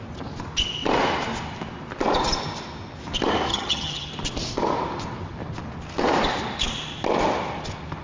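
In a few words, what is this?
tennis ball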